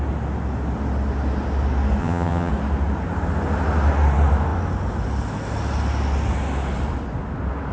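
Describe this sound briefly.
Road traffic on a multi-lane road: cars passing close by one after another, with tyre and engine noise over a continuous low rumble.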